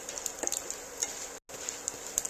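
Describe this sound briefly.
A tempering of chana dal, urad dal, cumin and mustard seeds sizzling in hot oil in a nonstick pan, with many small crackles and ticks.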